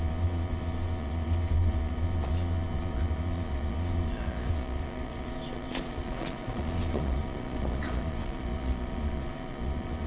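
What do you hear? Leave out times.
Steady electrical mains hum with a low rumble underneath, and a few faint clicks.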